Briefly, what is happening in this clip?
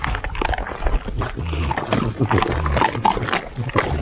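Dry feed poured from a metal pot onto gravel.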